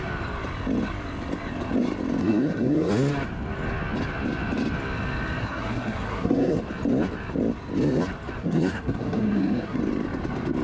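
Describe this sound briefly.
Yamaha YZ250 single-cylinder two-stroke dirt bike engine being ridden hard, revving up and chopping off the throttle over and over as the pitch rises and falls.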